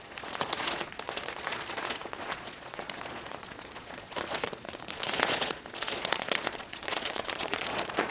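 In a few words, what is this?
crinkly material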